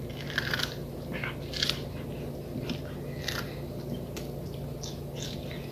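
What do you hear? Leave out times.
A cat biting and chewing a piece of raw cucumber.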